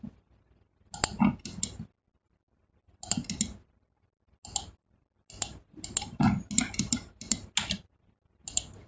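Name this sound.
computer mouse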